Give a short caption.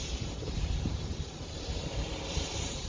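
Steady loud drone of a pressure washer at work, with a heavy low rumble. A faint pitched hum with overtones comes and goes.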